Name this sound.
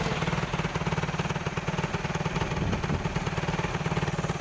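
ATV engine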